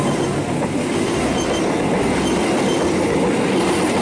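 Diesel-hauled passenger train carriages passing at speed right beside the track: a loud, steady rushing noise of the wheels running on the rails.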